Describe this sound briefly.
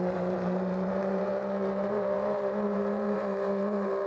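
Diesel pickup engine under full throttle, hauling a truck-pull sled.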